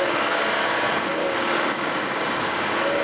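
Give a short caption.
JCB 8060 mini excavator's diesel engine running at working speed, its steady note wavering now and then as the machine is worked.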